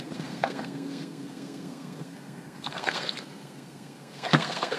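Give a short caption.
Scattered small knocks, clicks and rustles of gear being handled aboard a plastic fishing kayak, over a steady low hum.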